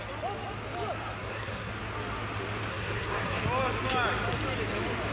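Unclear shouts and calls from players across an outdoor football pitch over steady background noise and a low hum, the voices louder about three and a half to four and a half seconds in, with a sharp knock or two around then.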